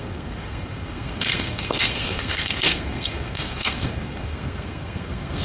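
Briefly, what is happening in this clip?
Small plastic zip-lock bags of diamond-painting drills rustling as they are handled, in several short, faint bouts with quiet between.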